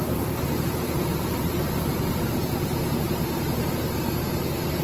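Electric arc welding of steel boxing plates into a race-car chassis frame: a steady, continuous crackling buzz from the welding arc.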